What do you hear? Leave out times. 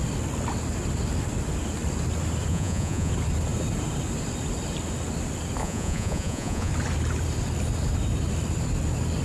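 Insects calling: a steady high-pitched buzz, with a softer rhythmic chirping repeating beneath it, over a low steady rumble.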